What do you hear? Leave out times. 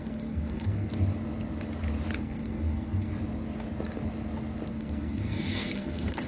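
A kitten's paws and claws patting and scratching at a knitted sock and carpet.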